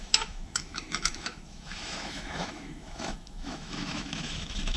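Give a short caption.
Irregular metallic clicks and rattles of a hand tool and bolts while the U-joint strap bolts on the rear driveshaft yoke are fastened, with a few quick runs of clicks and some rustling handling noise.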